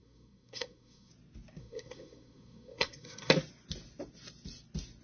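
A few quiet, scattered clicks and taps of cardstock being handled as adhesive is put on the end tabs of a paper strip, the loudest tap about three and a half seconds in.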